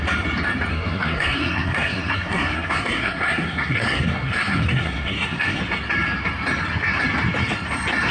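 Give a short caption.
Pakistan Railways diesel locomotive approaching.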